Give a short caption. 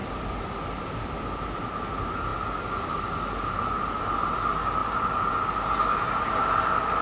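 Electric-locomotive-hauled passenger train approaching and passing through a station.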